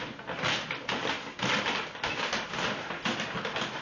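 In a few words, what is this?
shopping bag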